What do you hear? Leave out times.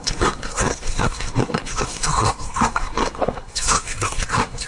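Shaved (foam) ice in a thin ice shell being bitten and chewed: a dense run of crackly crunches.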